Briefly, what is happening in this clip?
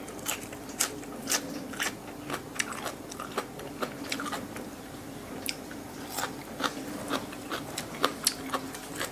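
Close-up chewing of raw beef liver with fresh herbs: wet, sticky mouth clicks and smacks.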